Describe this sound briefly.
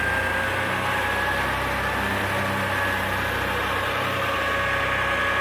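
Tractor-powered wheat thresher running steadily while wheat sheaves are fed in: a low tractor engine drone under a steady whine from the threshing machine.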